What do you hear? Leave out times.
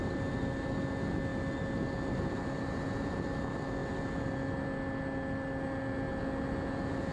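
Brushless electric motor and pusher propeller of a Bixler 2 RC plane heard from its onboard camera: a steady whine over a rush of wind.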